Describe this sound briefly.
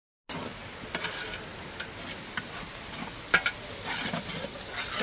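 Ginger-garlic paste sizzling in hot oil with browned onions in a large aluminium pot, stirred with a ladle that knocks and scrapes against the pot.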